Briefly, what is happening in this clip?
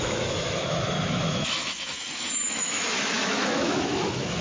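Canadair CT-114 Tutor jets, each with a single J85 turbojet, passing low overhead one after another on landing approach with gear down: a loud, steady jet noise with a high whine that drops slightly in pitch as each aircraft goes by.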